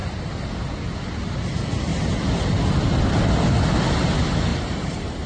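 Sea waves washing over a rocky shore, one surge swelling to its loudest around the middle and then falling away.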